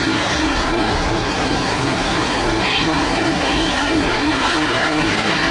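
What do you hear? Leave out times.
Snowplow vehicles on a cone course. First a pickup plow truck.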